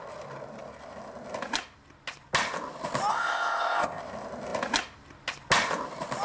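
Skateboard wheels rolling on smooth concrete, with a whir that bends up and down in pitch as the board passes close. Several sharp clacks from the board are heard along the way.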